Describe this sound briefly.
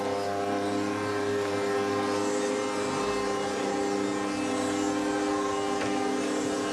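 Wooden ox-cart axles singing: the wooden axles turning in the carts' wooden bearings give a steady, droning squeal of several overlapping tones, some fading in and out as the carts roll on.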